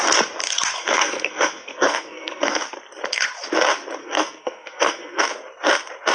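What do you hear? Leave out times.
Shaved ice being bitten and chewed in big mouthfuls close to the microphone: a dense run of sharp crackling crunches.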